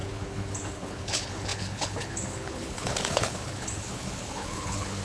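Backyard hens clucking softly while they feed from a hand-held cup, with a few short knocks and rustles. A brief flurry comes about three seconds in, as a hen flutters up onto a lap. A steady low hum runs underneath.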